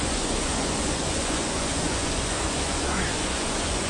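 Waterfall: falling water rushing in a steady, loud, even wash of noise.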